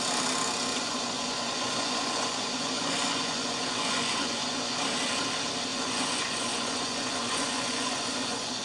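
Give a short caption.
Drill press running at its highest speed with an end mill cutting a pass along a wooden banjo bridge blank: a steady motor hum with the cutter chewing through the wood.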